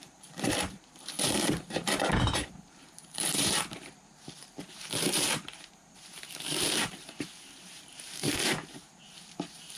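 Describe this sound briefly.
Kitchen knife chopping a bunch of carrot leaves and stems on a wooden cutting board.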